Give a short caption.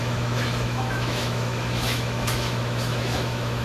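Hot-air rework station blowing steadily onto a graphics card's memory chip at about 420 °C to melt its factory solder for removal, a constant blower hiss over a low hum, with a few faint ticks.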